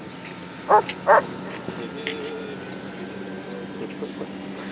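A dog barks twice in quick succession about a second in, two short loud barks.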